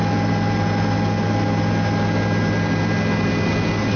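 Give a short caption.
Cabin noise of a Bell 407 helicopter heard from the front seat. Its single Rolls-Royce 250 turboshaft engine and rotor run steadily, giving a constant low drone with thin whining tones above it.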